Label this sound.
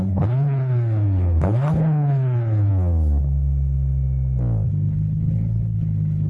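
car exhaust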